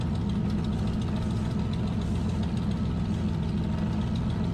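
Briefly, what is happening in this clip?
Rolls-Royce Merlin V12 engine of a two-seat Spitfire T9 running at low power as the aircraft taxis, heard from the cockpit.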